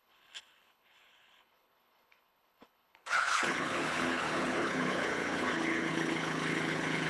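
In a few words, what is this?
motorcycle engine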